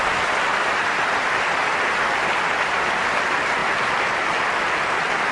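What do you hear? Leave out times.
A large concert audience applauding, a dense and steady clapping that begins as the orchestra's final chord cuts off.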